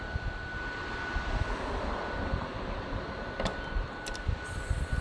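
Steady low rumble and hiss in the open air. About three and a half seconds in comes one sharp click, then two lighter clicks: the latch and handle of a fire truck's side compartment door being worked open.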